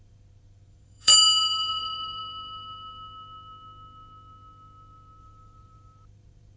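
A bell struck once about a second in, ringing with one clear tone that slowly fades over about five seconds: the cue for the learner to say the answer to the exercise.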